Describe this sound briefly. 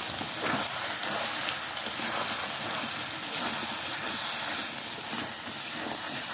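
Meat and potato curry sizzling steadily in a large metal pot, with scattered clicks and knocks from a long-handled ladle scraping against the pot as it is stirred.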